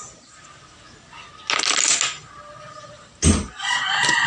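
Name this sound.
dominoes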